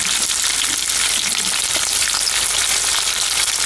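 Sliced potatoes and whole spices (cumin seeds, red chilli flakes) sizzling in hot butter in a pot on a high flame: a steady hiss full of fine crackles.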